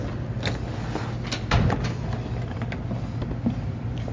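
Petmate Kennel Cab plastic pet carrier's wire door being unlatched and swung open: a few sharp clicks and rattles, the loudest a little under two seconds in, over a steady low hum.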